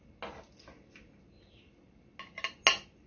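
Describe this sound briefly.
Metal serving spoon and fork clinking against a ceramic plate and glass baking dish as roasted chicken and vegetables are served out.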